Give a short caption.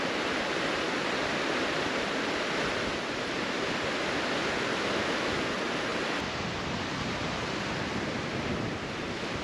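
Steady rush of waves and wind along a big lake's shore.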